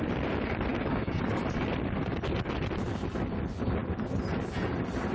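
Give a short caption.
Wind buffeting the camera's microphone: a loud, steady rushing with a deep rumble underneath.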